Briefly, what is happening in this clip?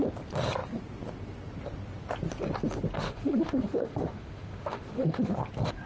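A pug snorting and grunting while gnawing and licking a rubber chew toy, with wet smacking mouth sounds in irregular bursts; a few sharper snorts stand out.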